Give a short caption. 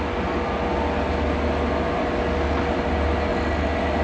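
Long passenger train running slowly past a station platform: a steady rumble with a deep hum and a constant whine, slowly growing louder.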